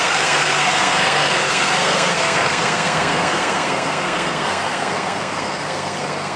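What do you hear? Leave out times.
Farm tractor's engine working hard under load as it pulls a weight-transfer sled down the track.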